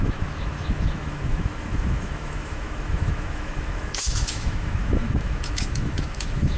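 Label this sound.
air rifle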